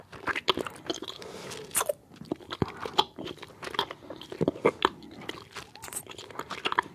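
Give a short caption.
Close-miked chewing of soft gummy candies.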